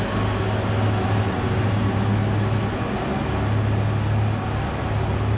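Downtown street traffic noise with a steady low hum underneath.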